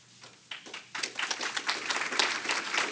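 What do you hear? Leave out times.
Audience applauding.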